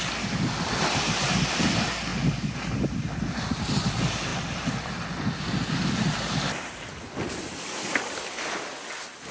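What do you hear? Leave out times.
Water rushing and splashing along a sailboat's hull as it moves through the sea.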